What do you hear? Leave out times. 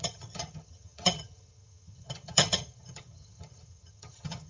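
Irregular clicks and knocks of hard kitchen items being handled.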